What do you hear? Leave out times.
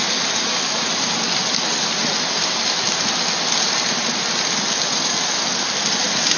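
Ribeye steaks sizzling on a grill grate over an open fire: a steady hiss with a few faint scattered crackles.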